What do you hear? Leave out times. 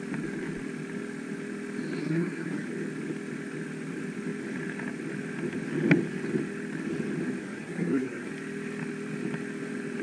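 Ski-Doo snowmobile engines idling steadily while the sleds sit stopped in deep snow.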